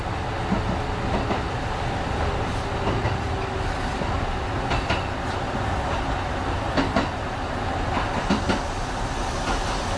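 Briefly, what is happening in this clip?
Kintetsu 1010-series local train running along the line, heard from the cab.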